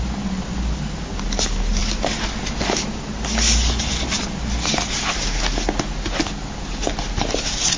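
Cardboard box set handled in the hands, its inner box sliding out of a card slipcase: irregular soft rustles, scrapes and light taps of card on card, starting about one and a half seconds in.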